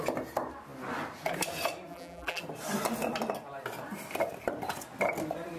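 Loose clay bricks clinking and knocking against one another as they are shifted by hand, a run of sharp, irregular clacks.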